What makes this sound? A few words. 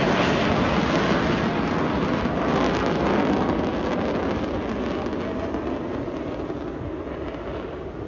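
jet engine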